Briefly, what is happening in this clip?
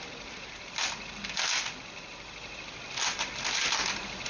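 Plastic layers of a Cutter Cube twisty puzzle being turned fast by hand in a speed solve.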